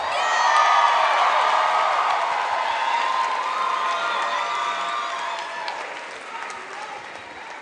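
Live audience applauding and cheering as a performer walks on. It swells about a second in, then slowly dies away.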